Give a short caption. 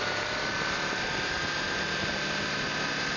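1998 Honda VFR800's V4 engine under way, its revs rising and falling again and again as the bike accelerates and eases off through the bends, over a steady rush of wind.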